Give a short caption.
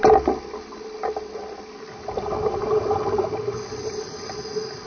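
Scuba regulator breathing heard through an underwater camera housing.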